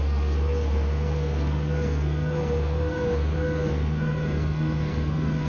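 Tractor engine running steadily under load while driving on the road, heard from inside the cab, with a wavering whine over the engine noise.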